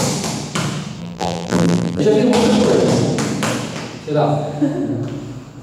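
Samba no pé footwork: shoes stepping and stamping on a wooden parquet floor, giving several sharp thuds in uneven quick succession that ring in the room.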